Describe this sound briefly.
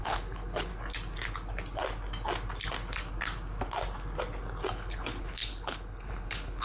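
A person chewing food close to the microphone.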